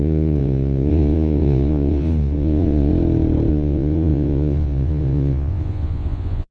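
Motorcycle engine running and being revved, its pitch rising and falling several times, then held higher before dropping back. The bike is stuck in a shallow river crossing and will only start in neutral. The sound cuts off abruptly near the end.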